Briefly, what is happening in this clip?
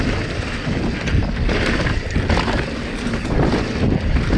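Santa Cruz Nomad full-suspension mountain bike descending a dirt trail at speed: tyres rolling over hardpack and leaf litter, with frequent sharp knocks and rattles from the bike over bumps. Heavy wind noise on the camera microphone runs throughout.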